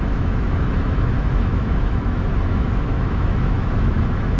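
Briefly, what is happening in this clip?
A car driving along at a steady speed: a constant low road and engine rumble.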